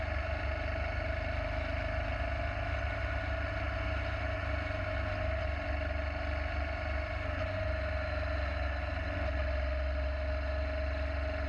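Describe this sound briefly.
Motorcycle engine running at cruising speed under heavy wind rumble on the microphone.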